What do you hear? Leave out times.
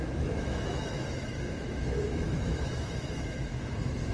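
Double-stack container freight train rolling past: a steady rumble of wagon wheels on the rails, with a high wheel squeal held as steady tones over it.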